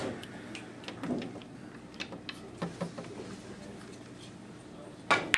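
Carom billiard balls clicking against each other and knocking off the cushions as a three-cushion shot plays out: a scatter of sharp clicks, the two loudest close together near the end.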